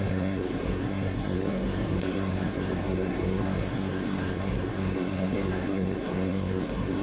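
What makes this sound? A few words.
hum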